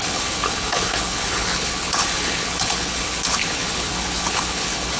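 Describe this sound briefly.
Light, scattered clicks of an iBook G3's keyboard keys and trackpad button as the date is typed in, some clicks coming in quick pairs.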